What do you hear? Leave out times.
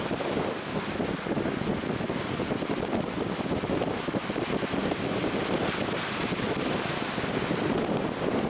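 Surf breaking on the shore under strong wind, with wind buffeting the microphone: a steady, dense rush of noise.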